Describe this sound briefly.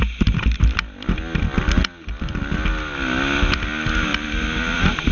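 Motocross bike engine heard close up from an onboard camera at race pace, revving up and down continuously through gear changes. The throttle is chopped briefly a few times.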